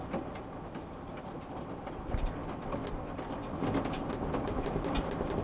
Raining on a roof window recordet with my Zoom H4n Pro field recorder